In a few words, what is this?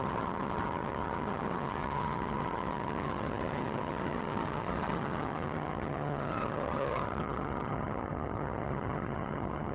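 model glider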